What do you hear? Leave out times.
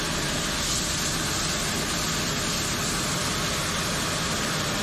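High-pressure sewer jetter blasting water through a drain pipe: a loud, steady rush of spray over the drone of the jetter's pump.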